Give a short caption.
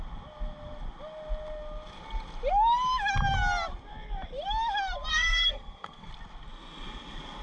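River water rushing and splashing around an inflatable raft running small rapids. Voices aboard let out high whoops that rise and fall, in three rounds.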